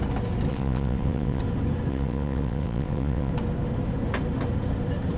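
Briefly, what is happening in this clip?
Passenger train running at speed: a steady low rumble and rush with a steady hum over it, and scattered sharp clicks from the wheels and track.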